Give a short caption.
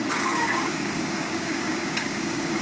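Steady low rumble of a Boeing 777-300's engines and airframe heard inside the cabin while the aircraft taxis, with three brief clicks from the cabin.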